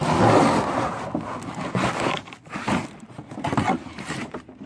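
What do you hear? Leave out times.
Cardboard box being handled and scraped by hand as a toy is worked out of it: scattered scrapes and knocks.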